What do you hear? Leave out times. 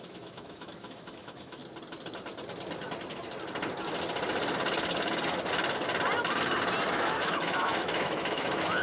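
Wildcat's Revenge roller coaster train running on its chain lift hill.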